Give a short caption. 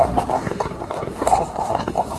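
Outdoor voices of people and children talking and calling, with footsteps crunching in snow.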